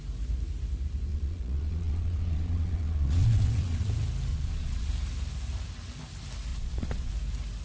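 Ground garlic, shallot and chili paste sautéing in a wok, with a slotted spatula stirring and scraping it. A steady sizzling hiss comes in about three seconds in, and the spatula knocks against the pan twice near the end.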